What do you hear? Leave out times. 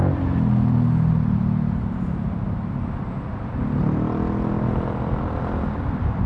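Road noise and wind rumble from a vehicle driving through city streets.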